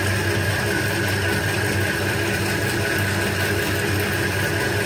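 Steady background hum: room tone with a low drone and a faint constant high whine, and no distinct handling sounds.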